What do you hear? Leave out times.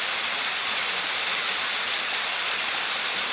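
Flowing water rushing steadily, an even hiss with no surges or breaks.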